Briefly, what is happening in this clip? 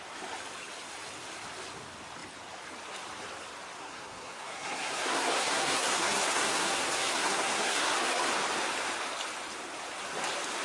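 Waves washing in against the shore with some wind.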